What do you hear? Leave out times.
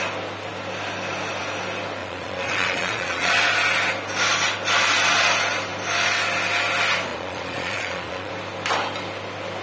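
Wood lathe running with a steady hum while a hand-held turning tool cuts the spinning wooden blank.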